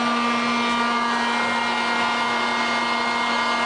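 Popcorn vending machine running mid-cycle, with a steady, even motor and fan hum.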